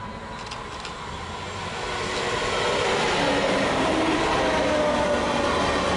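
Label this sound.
electric train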